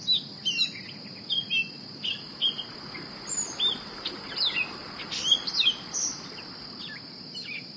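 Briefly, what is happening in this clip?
Songbirds chirping and calling in quick, short notes throughout, over a steady high-pitched insect drone.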